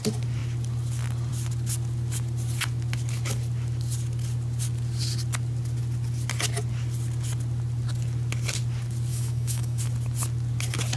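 Trading cards being flipped through one by one in the hand: faint, scattered clicks and slides of card on card, with one sharper click about eight and a half seconds in. A steady low hum runs underneath.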